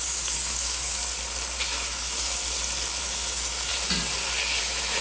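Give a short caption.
Veal cubes sizzling as they hit hot olive oil in an enamelled cast-iron Dutch oven, browning over medium-high heat, with a couple of light taps of metal tongs against the pot.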